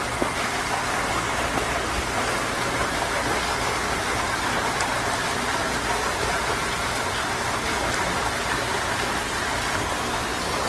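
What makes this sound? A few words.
water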